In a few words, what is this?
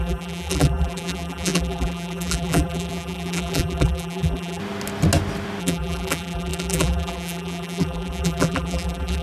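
plastic bricks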